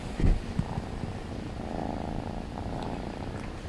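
Kitten purring faintly while suckling, with one soft low bump about half a second in.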